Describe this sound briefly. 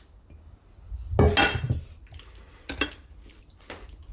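A spatula scraping buffalo chicken dip out of a stainless steel mixing bowl into a ceramic casserole dish.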